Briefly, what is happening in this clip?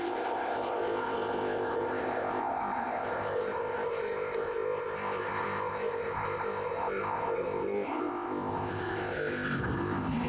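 Dodge Ram Rumble Bee's Hemi V8 at full throttle on a drag-strip pass, climbing in pitch with sharp drops at the gear changes.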